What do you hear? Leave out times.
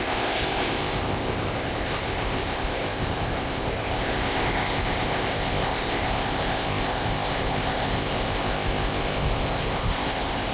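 Steady jet engine and airflow noise inside the cockpit of a Blue Angels F/A-18 Hornet in flight.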